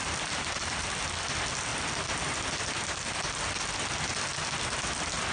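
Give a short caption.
Heavy, steady rain pattering on a wet wooden deck and leafy shrubs, with water streaming and dripping off the edge of a thatched roof. Dense fine drop ticks, with no let-up.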